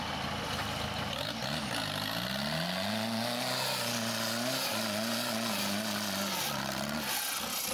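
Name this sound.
car engine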